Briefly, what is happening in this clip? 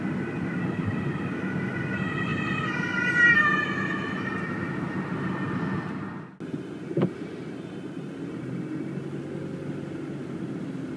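Road noise inside a moving car.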